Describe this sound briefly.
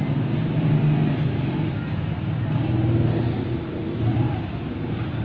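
A steady, loud mechanical drone with a wavering low hum, like an engine or motor running.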